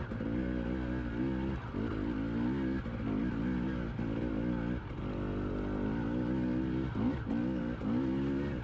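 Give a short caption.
Husqvarna TE 300i two-stroke enduro motorcycle engine under constant throttle changes on rough singletrack.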